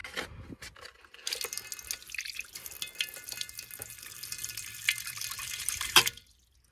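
Water pouring from a glass drink dispenser's push spigot into a ceramic vessel sink with the drain stopper closed, splashing steadily for about five seconds. A few light knocks come before it, and it stops with a sharp click.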